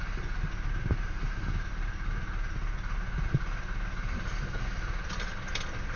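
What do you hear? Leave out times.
1988 Mercedes-Benz 300GD's five-cylinder diesel idling steadily, heard from inside the cab.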